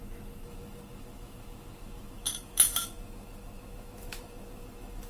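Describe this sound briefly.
Ramune bottles clinking against the gas stove's grate and pot: a few sharp clinks with a short glassy ring.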